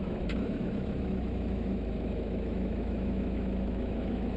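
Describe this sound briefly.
Nissan Patrol 4x4's engine running at low, steady revs while crawling over loose rock.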